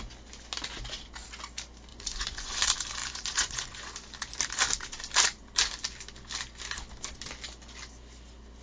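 Cellophane wrapper of a Prizm basketball card pack crinkling and tearing as it is ripped open by hand, in irregular crackles that are busiest in the middle and thin out near the end.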